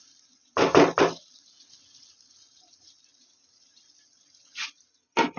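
Kitchen cookware handling at a wok: a faint sizzle of the simmering tomato masala fades out at the start. About a second in there are three quick, loud knocks, then a faint knock and two short knocks near the end.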